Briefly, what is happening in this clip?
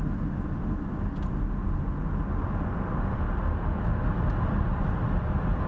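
Steady drive noise of a Range Rover Vogue V8 heard inside its cabin: a low engine and tyre rumble with road hiss.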